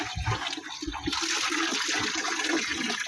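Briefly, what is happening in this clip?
Water running and splashing into a plastic jerrycan held down in a shallow spring pool as it fills.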